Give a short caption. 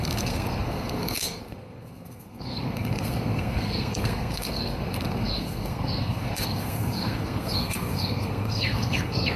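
Small scissors snipping echeveria pups off at the stem, with birds chirping and a steady outdoor hum behind.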